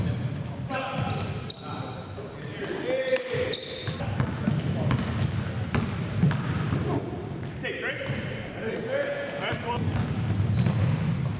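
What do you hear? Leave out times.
Live basketball game in an indoor gym: sneakers squeaking on the hardwood floor, the ball bouncing, and players calling out to each other.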